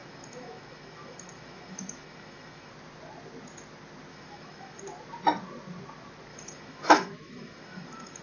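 Two sharp computer mouse clicks, about a second and a half apart, the second one louder, with a few faint ticks around them.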